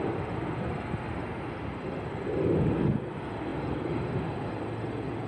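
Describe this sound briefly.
Jet airliner engines: a steady rushing roar that slowly grows louder.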